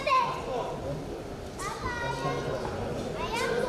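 Spectators and corner coaches shouting at a boxing bout: several short, high-pitched yells, the loudest just at the start, another around the middle and one near the end.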